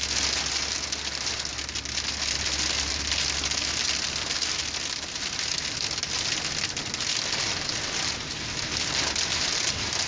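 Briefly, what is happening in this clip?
Torrential rain hammering on a car's roof and windscreen, heard from inside the car as a loud, unbroken hiss.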